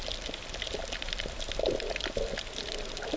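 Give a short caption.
Muffled underwater noise heard through a GoPro's waterproof housing: water rushing and sloshing as the diver swims.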